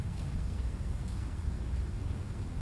Heessener Wald, Hamm, Germany - in the forest under heat wave
Resting on a bench in the forest. The huge building site at the clinic can be heard. Above the tree tops a burning heat of some 40 degrees. Down here it’s quite pleasant. Yet yellow leaves are dropping all around as if it was autumn...